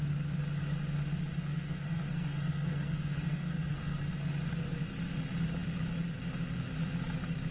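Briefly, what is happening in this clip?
Microlight flying boat's engine and pusher propeller running steadily in flight.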